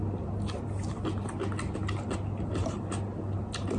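A person eating cup noodles close to the microphone: the noodles sucked in at the start, then chewing with many small, irregular wet mouth clicks.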